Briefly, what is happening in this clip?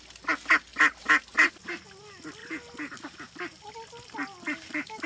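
White domestic ducks quacking in quick runs of short calls, several runs one after another.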